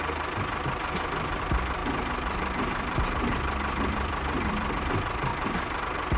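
Tractor engine running steadily at idle with a knocking chug.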